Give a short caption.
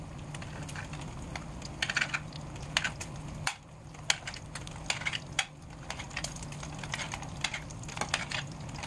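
Bacon sizzling in a frying pan, a steady hiss dotted with sharp pops and crackles over a constant low hum.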